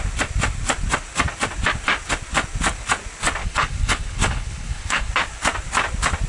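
Kitchen knife chopping on a wooden chopping block: steady knocks of the blade on the wood, about three or four a second, some much louder than others.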